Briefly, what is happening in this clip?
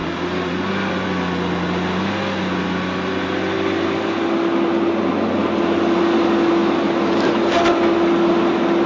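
Tigercat 870C feller buncher's diesel engine running under load, its pitch shifting as the machine works.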